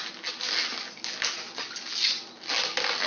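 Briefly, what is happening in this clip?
White latex twisting balloon being tied off and handled, the rubber rubbing against the fingers in a string of short rustling bursts with small clicks.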